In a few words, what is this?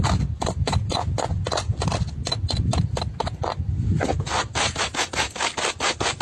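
chisel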